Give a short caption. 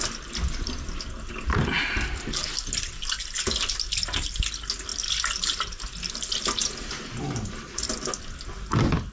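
Kitchen tap running into a stainless steel sink, the stream splashing over hands and raw pigeon breasts being rinsed under it. A few short sharp knocks break the steady water noise.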